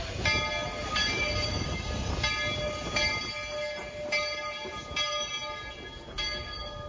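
Walt Disney World Railroad steam locomotive's bell ringing, struck about once a second, each stroke ringing out and fading: the signal that the train is about to pull out of the station.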